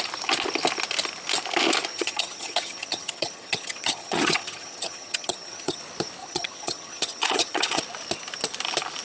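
A small hand tool scraping and chipping into soil and rock, with irregular scratches and knocks and a few louder gritty scrapes.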